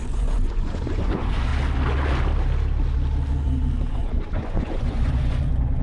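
Boat engine running with a steady low rumble, with wind on the microphone and water washing against the hull; a louder rush of noise swells and fades about one and a half seconds in.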